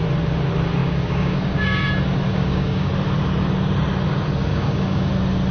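Heavy diesel engine running steadily at a constant pitch, heard from inside a mining machine's cab, with a short high beep about one and a half seconds in.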